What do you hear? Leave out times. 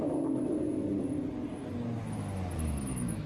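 Sports car engines running as cars drive past at low speed.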